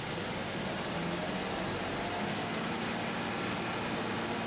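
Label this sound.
car engine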